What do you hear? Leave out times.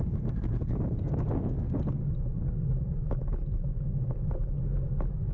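Wind buffeting a strap-mounted GoPro's microphone on a moving road bicycle: a steady heavy rumble, broken by frequent short clicks and knocks.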